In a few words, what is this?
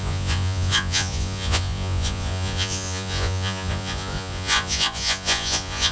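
exhaust gasket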